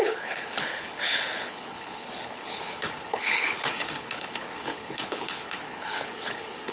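A toddler's soft, breathy sniffs and breaths in a quiet room, with a few faint clicks and taps.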